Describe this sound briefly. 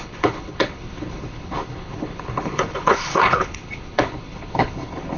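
Snap-fit clips and casing panel of an Acer 5600Z all-in-one computer being pried and worked loose by hand: irregular light clicks and knocks.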